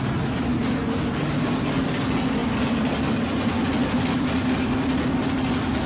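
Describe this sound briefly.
427 big-block Chevy V8 of a 1970 Nova drag car running loudly at a steady idle, with no revving.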